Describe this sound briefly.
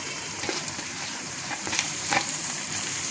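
Raw beef mince sizzling as it drops into hot cooking oil with lightly sautéed onions in a frying pan: a steady hiss with a few faint ticks.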